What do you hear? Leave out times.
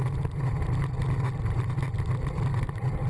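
Wind buffeting the microphone of a camera mounted on a moving road bike: a loud, steady low rumble.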